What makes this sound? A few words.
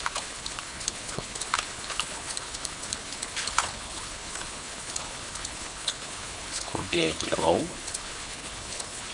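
computer mouse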